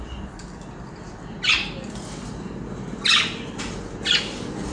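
Pet budgerigars giving short, sharp chirping calls, four within a few seconds, the second one the loudest, over a steady low hum.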